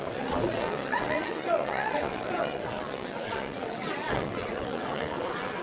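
Spectators in a hall talking and calling out over one another, a steady mix of many voices with no single voice standing out.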